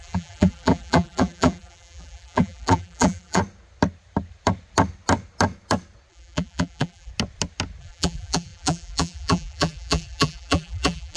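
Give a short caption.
Repeated knocking.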